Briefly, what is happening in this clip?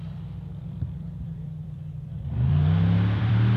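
Ultra4 off-road race car's engine revving hard and backing off again and again as it runs a dirt short course, its pitch climbing and dropping with each burst of throttle.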